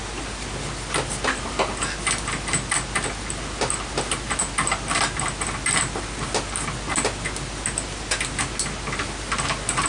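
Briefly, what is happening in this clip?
Irregular light clicks and taps of metal parts handled by hand while a drill-spindle assembly is taken apart and its tight threads are worked loose.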